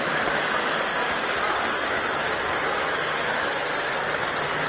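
Steady rolling whir and rumble of an HO scale model train's wheels and motor running along the track, picked up by a camera riding on the train.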